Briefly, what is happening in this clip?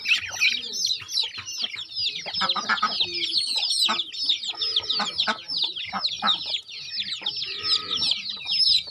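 A mixed flock of chickens, chicks and ducks calling.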